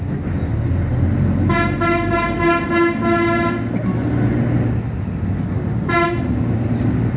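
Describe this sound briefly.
Bus engine running with road and wind noise from inside the moving bus at an open window.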